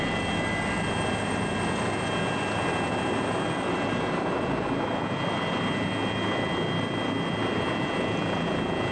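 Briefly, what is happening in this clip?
Bell 407 helicopter heard from inside the cabin as it lands: its turbine and rotor run loud and steady, with several high whining tones over the rotor noise.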